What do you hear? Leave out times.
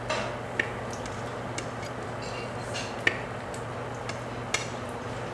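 Kitchen clatter of a knife, plates and pans.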